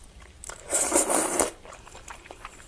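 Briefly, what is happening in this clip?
Close-miked eating of malatang.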